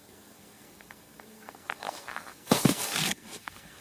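Leaves and twigs rustling and crunching close to the microphone as the camera moves through foliage, with small crackles building to a loud rustle about three seconds in.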